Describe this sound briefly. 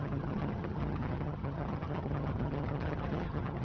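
Heavy wind buffeting the microphone over a quad bike's engine running steadily at speed on sand, with a constant low hum beneath the rush.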